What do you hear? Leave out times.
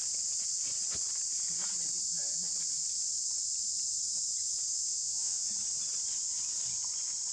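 Loud, steady chorus of insects in a dry forest.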